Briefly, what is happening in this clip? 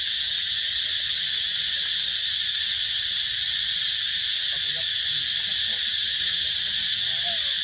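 Steady, high-pitched chorus of insects, unbroken and unchanging.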